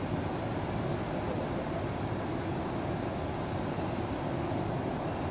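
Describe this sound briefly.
Fast river water rushing over rocks and a small waterfall: a steady, even rush of white water with no break.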